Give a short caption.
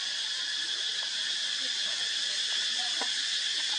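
Steady, high-pitched chorus of insects droning without a break, with faint murmuring voices and a few small clicks underneath.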